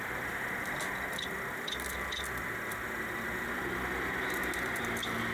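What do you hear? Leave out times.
Society finches moving about a wire cage.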